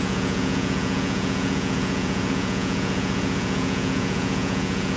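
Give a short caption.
Large Kohler 1600 kW industrial diesel generator running steadily under heavy load during a load bank test, a deep, even drone.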